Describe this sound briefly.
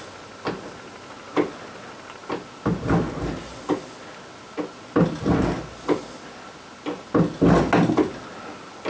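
Hand-operated keyway cutter worked stroke by stroke, cutting a keyway into a sprocket's bore.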